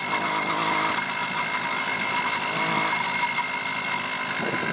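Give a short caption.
Two-stroke motorized-bicycle kit engine running on the move, its speed rising and falling several times as the throttle is worked, with the rapid "tatatatatat" rattle the rider hears especially when backing off the throttle; where in the motor it comes from is unknown.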